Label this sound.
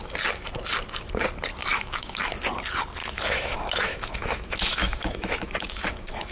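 chewing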